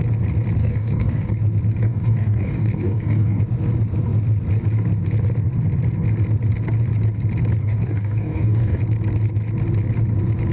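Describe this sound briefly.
Mountain bike in motion heard through an onboard camera's microphone: a loud, steady rumble of wind and riding noise with no letup.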